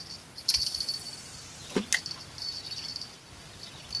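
Insects chirping in repeated high-pitched rattling bursts that stop and start, with a few sharp clicks and a short falling knock about two seconds in.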